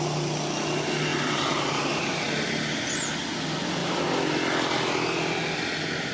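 An engine running steadily, a low drone, with a brief high chirp about two and a half seconds in.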